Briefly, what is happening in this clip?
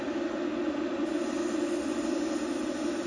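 A small electric motor running steadily at an even pitch, unchanging throughout.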